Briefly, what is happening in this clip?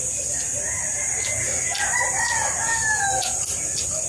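A rooster crowing faintly.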